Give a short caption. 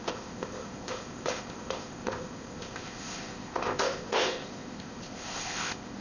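Irregular small clicks and taps of a screwdriver and screws being worked into the plastic tank side panels.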